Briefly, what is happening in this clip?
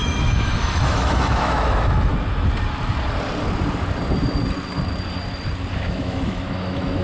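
Wind rushing over a camera carried on a moving bicycle.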